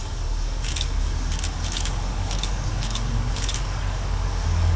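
Railmotor RM1901, a 1900 class diesel railmotor, approaching slowly with a steady low engine rumble. A series of sharp metallic clicks comes through it every half second or so, then stops near the end.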